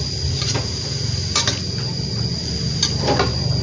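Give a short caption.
Shredded young papaya stir-frying in a wok: a steady sizzle, with a spatula scraping and knocking against the metal pan now and then as it is stirred.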